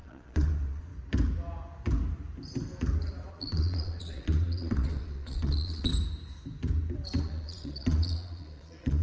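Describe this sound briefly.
Basketball bouncing on a hardwood court, with an echo from a large hall.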